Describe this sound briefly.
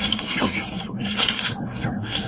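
Hands squeezing and kneading slime in a bowl of water.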